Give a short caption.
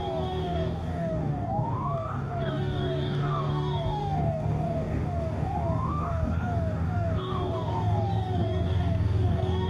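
Ambulance siren sounding continuously while the vehicle drives.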